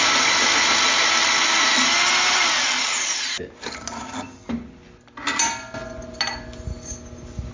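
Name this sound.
hole saw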